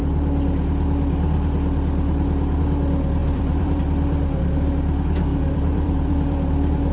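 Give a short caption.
Deutz D 6806 tractor's air-cooled six-cylinder diesel running steadily while the tractor pulls a meadow drag across grassland, heard close up from the hood.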